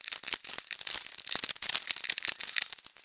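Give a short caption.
A sheet of white paper rustling and crackling as it is folded and creased by hand into an origami crane.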